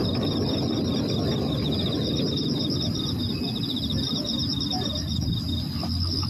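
Crickets chirping in a fast, even, high-pitched pulsing trill that fades out about two-thirds of the way through, over a steady low outdoor rumble, with no firework bangs.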